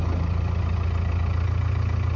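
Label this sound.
backhoe loader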